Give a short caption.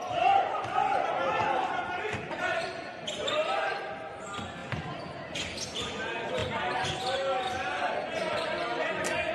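Live sound of an indoor basketball game: a basketball bouncing on a wooden court, with the voices of people around the court throughout.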